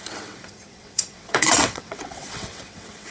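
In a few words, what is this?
sewing machine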